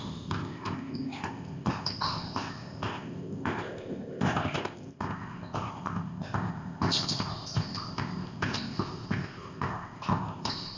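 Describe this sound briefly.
Basketball dribbled on a hardwood gym floor, bouncing repeatedly and unevenly, with short high sneaker squeaks several times, echoing in a large gym.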